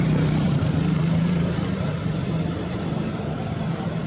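An engine droning steadily over a background hiss, its pitch sinking a little as it slowly fades over the last few seconds.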